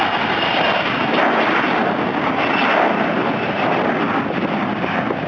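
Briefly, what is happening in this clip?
Jet airliner taking off and climbing away overhead.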